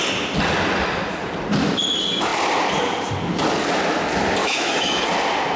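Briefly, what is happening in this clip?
Squash rally: the ball struck by rackets and smacking off the court walls in a string of sharp hits, with shoes squeaking on the wooden floor as the players move and lunge.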